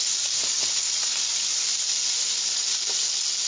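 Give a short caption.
Bacon strips sizzling steadily in hot fat in a skillet, with scattered sharp clicks and taps of metal tongs against the pan as the strips are turned.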